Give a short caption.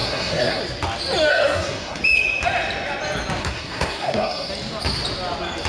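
Gym scoreboard buzzer sounding two loud, steady blasts.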